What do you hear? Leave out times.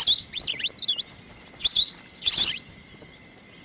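Lesser whistling ducks calling.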